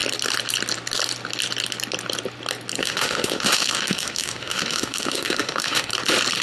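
Crinkly snack bag of Cheetos Popcorn crackling as it is pulled open by hand, with the loudest burst of crackling about six and a half seconds in as the sealed top gives way.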